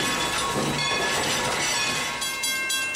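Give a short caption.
Steam locomotive No. 40, a 2-8-0, working: evenly spaced exhaust chuffs that gradually quicken, with steam hissing and a repeating ringing tone over them.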